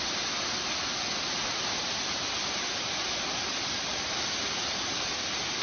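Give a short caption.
Hardy Falls, a waterfall, rushing: a steady, even noise of falling water.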